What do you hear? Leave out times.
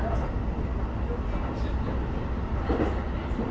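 Sotetsu commuter train running at speed, about 65–75 km/h, heard from inside the passenger car: a steady low rumble with scattered clicks and knocks from the wheels and running gear.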